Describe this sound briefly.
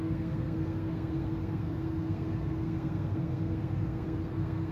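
Ship engines and machinery running with a steady low drone and a constant hum on one pitch.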